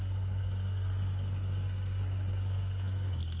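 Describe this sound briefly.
Four-cylinder Kubota V1505 diesel engine of a ride-on trencher running steadily.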